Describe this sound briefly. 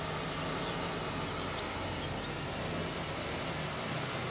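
BelAZ 75710 ultra-class mining dump truck driving by, its diesel-electric drive running steadily with heavy tyre and road noise. A thin, steady high-pitched whine sits above it.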